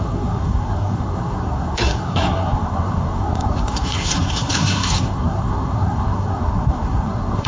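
A fiberglass-limbed Damon Howatt Hunter recurve bow being shot: a sharp snap of the string on release about one and a half seconds in, then a second crack less than half a second later as the arrow strikes the target. A rustle follows as the next arrow is pulled from the hip quiver, and a light click near the end as it is nocked.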